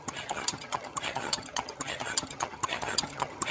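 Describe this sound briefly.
Small metal engine parts and tools clicking and rattling in the hands as a fuel pipe and its fittings are handled.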